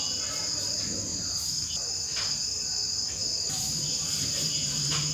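Crickets chirring steadily, a constant high-pitched trill of background insect noise.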